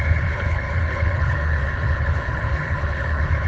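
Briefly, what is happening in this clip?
Airflow buffeting the camera's microphone in flight under a tandem paraglider, a steady low rumble that swells and eases. A faint steady whine sits above it throughout.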